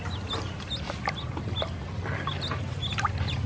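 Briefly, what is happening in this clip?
A brood of domestic ducklings peeping: many short, high cheeps in quick, overlapping succession, with small clicks and splashes from dabbling in shallow water.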